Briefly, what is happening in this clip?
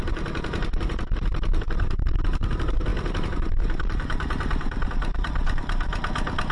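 Single-cylinder diesel engine of a Kubota two-wheel walking tractor running steadily with a rapid, even chugging beat as it hauls a trailer of rice sacks through mud.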